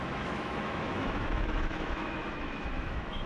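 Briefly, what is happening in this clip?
Steady jet-engine whine and rumble of an airliner on the apron, with a low rumble that comes and goes.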